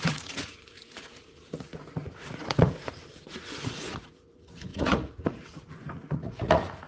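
Cardboard product packaging being handled on a hard floor: plastic wrap crinkling, the box sliding and rustling, and a handful of light knocks as the box is stood up and set down.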